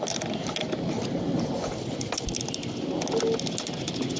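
Light metallic clicks and taps, irregular, from hands fitting a bracket and its hardware back onto a brake master cylinder in a car's engine bay.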